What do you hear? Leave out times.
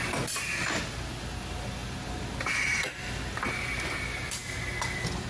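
Thermoforming machine running: a steady low hum with irregular clanks and knocks and a few short hisses of air.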